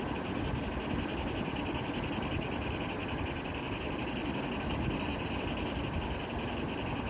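Felt-tip marker scribbling rapidly back and forth on paper, a steady rubbing scratch while an area is coloured in.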